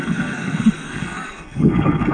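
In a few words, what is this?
scuba bubbles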